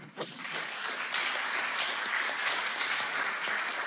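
Audience applauding: many hands clapping together, building up within the first half second and then holding steady.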